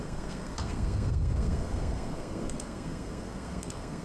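A few faint, sharp clicks: a single one about a second in, then two quick pairs later on. A soft low rumble sits between the first click and the first pair and is the loudest part.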